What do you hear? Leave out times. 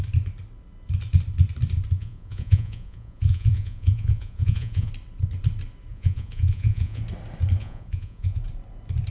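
Typing on a computer keyboard in irregular flurries of keystrokes with short pauses between them.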